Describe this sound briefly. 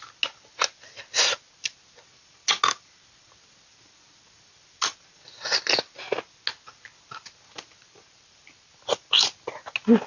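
Close-up eating sounds of braised frog meat: bouts of wet chewing and mouth smacking, with scattered sharp clicks between them.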